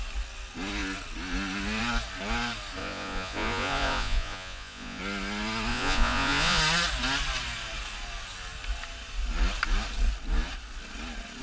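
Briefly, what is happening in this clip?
Enduro dirt bike engine revving hard under load, its pitch climbing and dropping again and again as the rider accelerates, shifts and backs off along a rough forest track.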